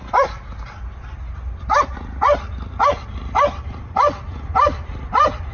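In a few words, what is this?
dog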